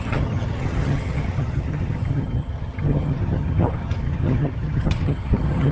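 Wind buffeting the action camera's microphone over the rumble of an electric mountain bike's tyres rolling on a gravel dirt trail, with a few sharp rattles from the bike over bumps in the second half.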